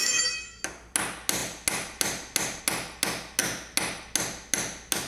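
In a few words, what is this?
hammer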